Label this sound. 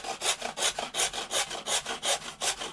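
hand saw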